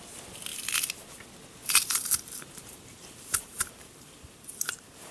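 Handheld garlic press crushing fresh garlic cloves: a handful of short crunches and clicks, some in quick pairs, as the cloves are squeezed through.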